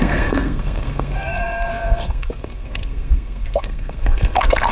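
A sheep bleats once, a single drawn-out call of about a second, starting just over a second in.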